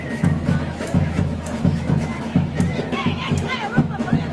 Jiron Ramirez Hurtado, Iquitos, Peru - Belen market sounds
Belen market sounds
Maynas, Loreto, Peru, 3 February, 14:19